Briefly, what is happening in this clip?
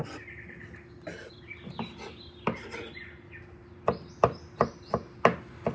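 Kitchen knife mincing garlic on a bamboo cutting board: the blade knocks against the wood in quick, irregular taps. Birds chirp in the background.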